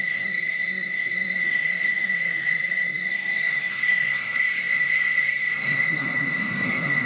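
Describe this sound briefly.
Turbomeca gas turbine of a jet-powered Daihatsu Mira running.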